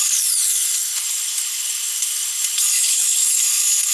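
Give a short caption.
Table saw ripping narrow cedar strips.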